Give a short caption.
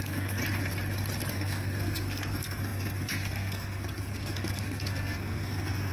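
Tractor diesel engine running steadily under load as it pulls a disc plough through the soil.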